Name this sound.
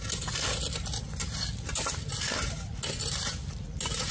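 scraping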